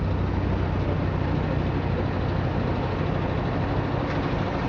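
Southern Railway Battle of Britain class steam locomotive 34067 Tangmere approaching with its train: a steady rumble with a constant low hum underneath and no distinct exhaust beats.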